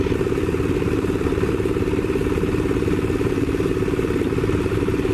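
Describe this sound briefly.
Engine of a Bomag tandem combination roller running steadily.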